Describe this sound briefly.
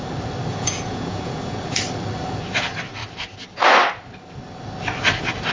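Kitchen knife slicing and peeling a lemon and an orange on a plastic cutting board: scattered short cutting strokes through rind and flesh.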